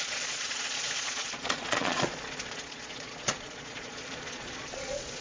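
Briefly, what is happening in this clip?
Onion and garlic frying in a non-stick pan on a gas burner. A few knocks as the food goes in.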